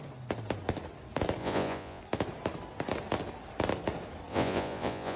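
Aerial fireworks going off overhead in a rapid, irregular string of sharp bangs, several a second, some overlapping.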